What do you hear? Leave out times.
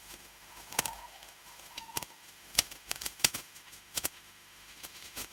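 Scattered light clicks and taps of plastic from a Scorpion motorcycle helmet being handled.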